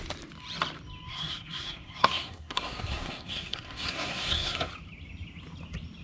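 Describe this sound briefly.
Axial SCX24 1/24-scale crawler's small electric motor and geared drivetrain running in stop-start bursts as it crawls over loose gravel and rock, with crunching and sharp clicks from the tyres and stones.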